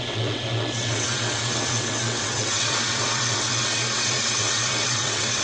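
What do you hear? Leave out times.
Shop-built table saw running with a steady low hum, its blade cutting through 15 mm MDF board.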